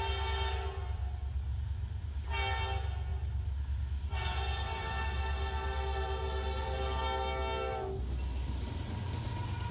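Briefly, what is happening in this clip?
Diesel freight locomotive horn sounding for a grade crossing: a long blast, a short one.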